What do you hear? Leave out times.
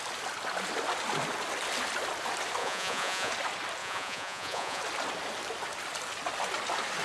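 Lake water gently lapping against a small boat's hull.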